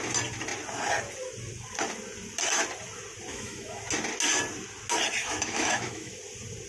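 A utensil scraping and knocking against a kadhai as cooked spiced potato filling is stirred: a dozen or so irregular scrapes and clinks, the loudest about four seconds in.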